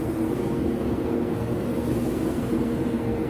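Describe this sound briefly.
CNC boring and milling machine running steadily while machining the inside of a steel pipe: an even mechanical hum with several held low tones.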